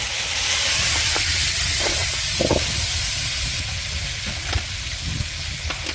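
Salmon frying in a pan: a steady sizzle with a few scattered pops and crackles, slowly dying down.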